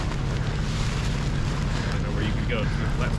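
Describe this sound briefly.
Wind rumbling steadily on the microphone.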